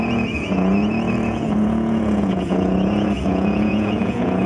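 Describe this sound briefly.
Drift cars' engines revving hard while they slide sideways, with tyres screeching.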